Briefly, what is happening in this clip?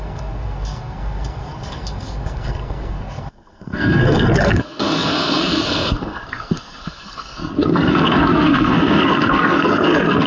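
Scuba regulator exhaust bubbles heard underwater: a quiet low hum with faint ticks.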